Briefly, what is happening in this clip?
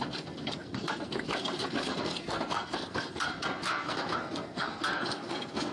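Toboggan sled running fast down a metal chute.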